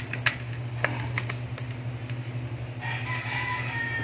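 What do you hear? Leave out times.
Plastic back cover of a Vivo Y11 phone clicking as it is pressed and snapped onto the frame: a series of small scattered clicks over a steady low hum.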